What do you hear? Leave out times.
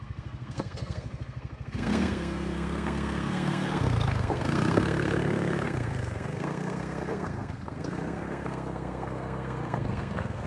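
Small engine of a 2014 Polaris two-seat youth side-by-side running as it is driven around on gravel.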